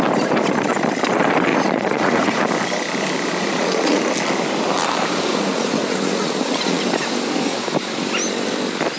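Busy city street: traffic noise and passers-by, with rough, uneven noise in the first few seconds.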